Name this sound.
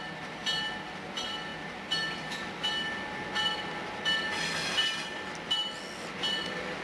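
train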